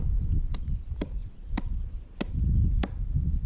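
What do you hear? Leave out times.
A small hatchet chopping food on a round wooden chopping board.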